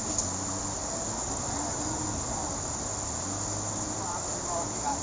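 Steady high-pitched chorus of insects, with a low steady hum and faint distant voices beneath it. There is one short click about half a second in.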